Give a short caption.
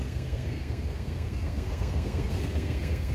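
Freight cars rolling past close by: a steady heavy rumble of steel wheels on rail with clickety-clack.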